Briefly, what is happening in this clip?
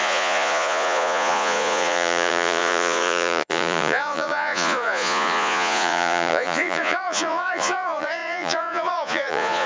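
IMCA Hobby Stock race cars running laps on a dirt oval, their engines revving up and falling off in repeated swells as they go through the turns and pass. The sound is loud throughout.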